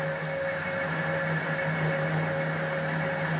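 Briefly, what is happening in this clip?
Lathe running under a facing cut.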